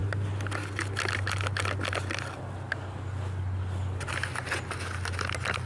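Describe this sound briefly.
Thin black plastic seedling cell tray crinkling and crackling as it is squeezed to pop asparagus seedlings out of their cells, in two bouts of rapid crackles. A steady low hum runs underneath.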